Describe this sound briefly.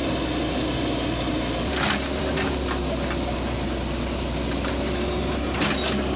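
JCB JS140 tracked excavator's diesel engine running steadily while it works, with a few sharp knocks of the bucket against rock and stone.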